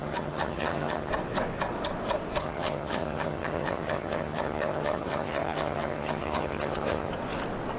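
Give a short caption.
ShanZu chef's knife chopping onion on a wooden cutting board.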